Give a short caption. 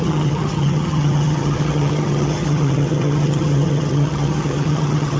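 A motor vehicle engine idling with a steady low hum, amid the noise of street traffic.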